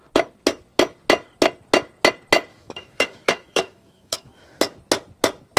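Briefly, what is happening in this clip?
Hand hammer striking a steel bar held in a bench vise, forging the curl of a hook.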